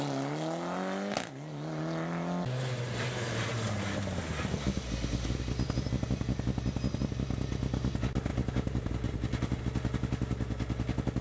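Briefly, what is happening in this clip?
Rally car engines. First a Mitsubishi Lancer Evolution blips its revs up and down.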